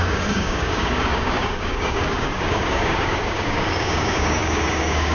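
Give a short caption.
A heavy vehicle engine running steadily, its low rumble swelling and easing now and then.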